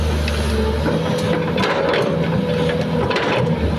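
Kobelco hydraulic excavator's diesel engine running as it works a loaded bucket over a dump truck, with its deepest drone dropping away about a second in. Scattered crunches and knocks of earth and stones falling into the truck's steel bed come in clusters through the rest.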